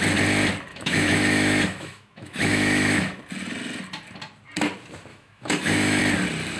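Industrial sewing machine stitching a pocket onto an apron in several short bursts, stopping and starting between runs, with a few sharp clicks in the pauses.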